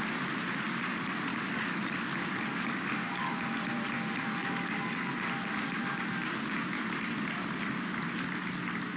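Large audience applauding, a steady mass of hand claps.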